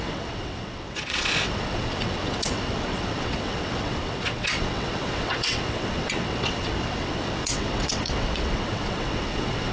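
Small plastic Lego pieces clicking and tapping as they are handled and pressed together, as a series of sharp, irregular clicks. There is a short rustle a little over a second in.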